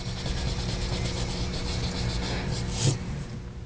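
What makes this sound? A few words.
eraser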